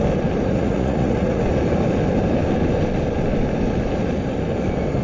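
SOTO ST-330 single gas burner running steadily under a perforated heater attachment: a loud, even rushing of the flame.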